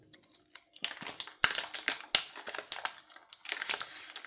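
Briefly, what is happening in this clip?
Plastic blister pack and its cardboard backing crinkling and rustling as they are worked open by hand, with a few sharp clicks.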